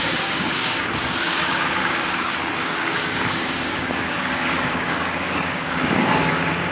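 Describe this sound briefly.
Steam locomotive (a 1907 Baldwin 2-6-0) approaching in the distance.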